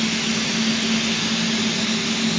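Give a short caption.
A switch clicks and compressed air starts hissing steadily out of the PrimeWeld Cut 60 plasma cutter's torch. This is the air-set mode used to dial in the air pressure. A steady low hum runs beneath it.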